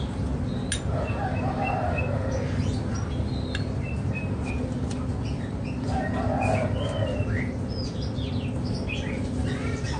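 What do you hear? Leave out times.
Small birds chirping in short scattered calls over a steady low background hum.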